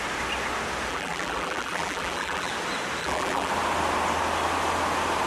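Steady rush of running water over rocks. About two and a half seconds in it gets louder and fuller, with a low hum underneath.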